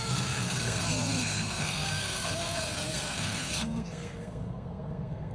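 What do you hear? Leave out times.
Handheld rotary tool with an abrasive cut-off wheel cutting into the steel plier jaws of a multitool: a high motor whine that repeatedly dips in pitch and recovers, over a gritty grinding hiss.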